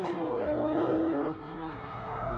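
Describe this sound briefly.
Ferrari 360 Challenge Stradale's V8 engine revving and accelerating hard, its pitch climbing and dropping sharply many times with throttle blips and gear changes.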